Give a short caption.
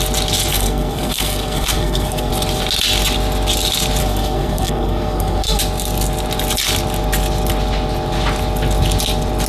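Dry, papery onion and garlic skins crackling and tearing as they are peeled off by hand and with a small knife, in irregular short crackles and rustles. A steady hum of several tones runs underneath.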